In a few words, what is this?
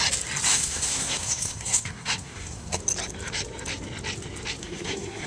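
dog panting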